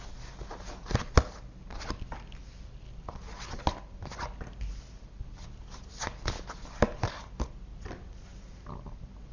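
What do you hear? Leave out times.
Tarot cards being shuffled and handled by hand: a string of irregular sharp clicks and papery snaps.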